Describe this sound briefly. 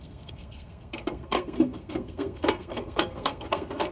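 Screws being driven into the sheet-metal housing of an air-handler blower with a hand screwdriver. The clicking is rapid and uneven and comes in two long runs.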